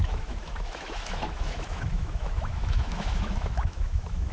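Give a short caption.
Wind buffeting the microphone in gusts, over water rushing and splashing along the hull of a Westsail 32 sailboat under sail.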